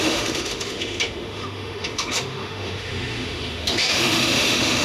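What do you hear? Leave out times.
Industrial mattress tape-edge sewing machine stitching binding tape around a mattress edge.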